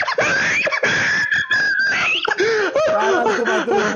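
People's voices without words: a long, high, wavering cry in the first half, then a quick run of laughter in the second half.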